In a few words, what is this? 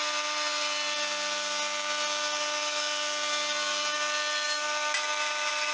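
jointer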